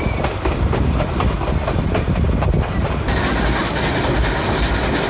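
Ooty toy train running, its wheels clacking over the rail joints with a heavy rumble. A louder hiss joins about three seconds in.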